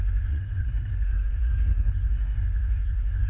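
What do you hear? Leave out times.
Can-Am XMR 1000R ATV's V-twin engine running as it is ridden along a muddy trail, with a heavy low rumble and a steady high whine.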